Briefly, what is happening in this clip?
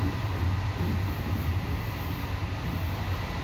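Passenger train running along the track: a steady rumble of wheels on rail, with a faint high steady tone above it.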